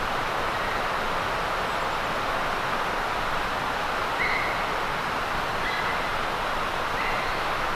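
Steady rushing of a flowing creek, with three short bird calls a little past the middle.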